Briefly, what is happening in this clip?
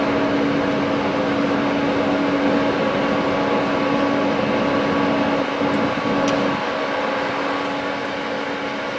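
ÖBB Cityjet (Siemens Desiro ML) electric multiple unit standing at the platform, its converter and cooling equipment humming steadily.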